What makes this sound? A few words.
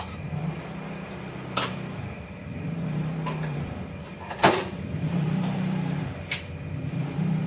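kitchen utensils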